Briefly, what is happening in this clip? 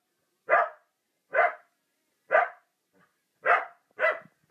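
A small dog barking over and over in short, sharp barks.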